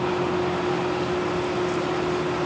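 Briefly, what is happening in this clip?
Off-road vehicle driving slowly along a sandy dirt trail, heard from inside.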